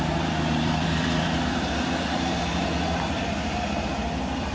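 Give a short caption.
Heavy diesel trucks labouring up a steep, wet hairpin climb: a steady low engine drone.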